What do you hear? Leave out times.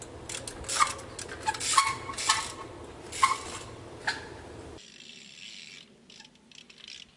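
Trials bike hopping on concrete blocks and pipes: irregular sharp knocks and clanks of the tyres and rims landing, several with a brief metallic ring from the bike.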